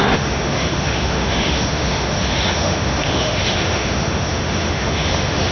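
Woodland birds chirping faintly, with short scattered calls throughout, over a steady high thin whine. A brief louder noise cuts off in the first half second.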